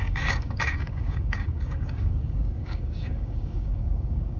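Light plastic clicks and rattles from the jointed PLA segments of a 3D-printed articulated dinosaur toy as it is wiggled in the hand and set down on the table. The clicks are densest in the first second and a half and fade out by about three seconds in, over a steady low hum.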